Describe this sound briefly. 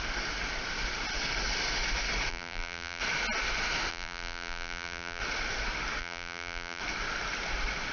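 Rapids rushing and splashing against a canoe's bow as it runs fast river water.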